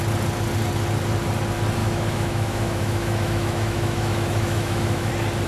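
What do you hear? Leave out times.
Steady drone of construction machinery engines running.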